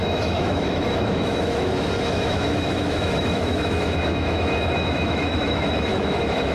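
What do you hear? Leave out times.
Passenger train coaches rolling past along the platform, wheels running on the rails with a steady rumble and a thin, high-pitched squeal.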